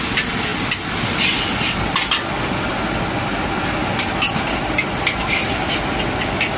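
Char kuey teow being stir-fried in a steel wok: a metal spatula and ladle clank and scrape against the wok again and again over a steady rushing noise.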